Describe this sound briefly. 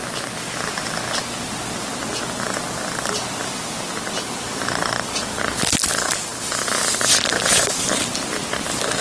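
Kitten purring.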